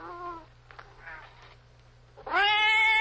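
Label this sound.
cat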